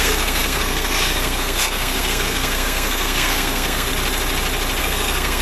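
Concrete mixer truck's diesel engine running steadily while its drum discharges concrete down the chute.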